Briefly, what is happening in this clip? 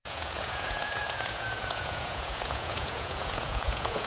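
Sausage slices and scrambled egg sizzling in a frying pan: a steady hiss with fine crackles.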